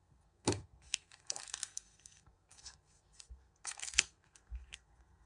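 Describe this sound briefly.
Foil wrapper of a FIFA 365 trading-card booster pack being torn open and crinkled in the hands, in two long stretches of crackling and tearing. A few light clicks of cards being handled come first.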